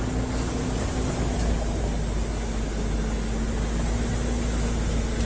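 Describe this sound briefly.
Engine of a hired 4x4 running steadily, heard from on board.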